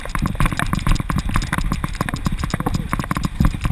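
Dense, irregular knocking and rattling from a camera strapped to a running American Staffordshire Terrier's back: the dog's footfalls on the dirt trail and the jostling of the mount, several thuds a second.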